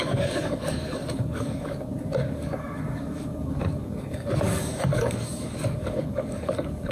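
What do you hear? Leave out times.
Cardboard packaging, paper inserts and plastic wrap being handled: scraping and rustling with scattered light knocks.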